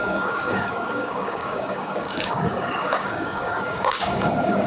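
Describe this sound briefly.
Soft rubbing and patting of fingers spreading moisturizer cream over the face, with a few small clicks and rustles over a faint steady hum.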